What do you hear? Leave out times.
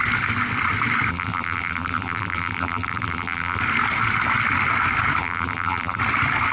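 Water draining down a basin plughole, heard through a submerged microphone.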